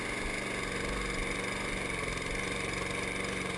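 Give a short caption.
Gas walk-behind lawn mower engine running steadily while cutting grass, its pitch dipping briefly a few times under load.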